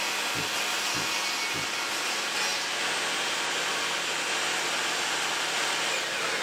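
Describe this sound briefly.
Bosch GTS 10 XC table saw running steadily as a wooden board is ripped through its blade.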